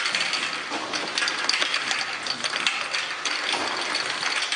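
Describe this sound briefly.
Automatic bottle unscrambler running: small plastic e-liquid bottles clattering and clicking against one another and the rotating star-wheel turntable as they are sorted into the outfeed lane, a dense continuous rattle.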